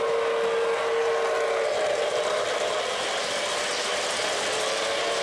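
O-gauge model trains running on three-rail track: a steady rolling rumble and clatter of wheels and motors. A held tone sounds twice, for about two seconds near the start and again near the end.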